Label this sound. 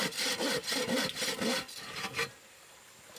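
hand saw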